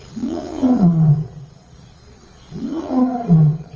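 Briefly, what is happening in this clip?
Male lion roaring: two long roars that fall in pitch.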